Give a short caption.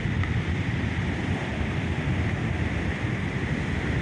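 Ocean surf breaking steadily on the beach, a continuous wash of waves, with wind rumbling on the microphone.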